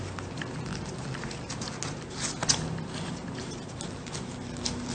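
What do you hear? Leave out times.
Origami paper rustling and crinkling as modules are slid into each other's pockets and folded, with many small sharp crackles of creasing and a few longer rustles.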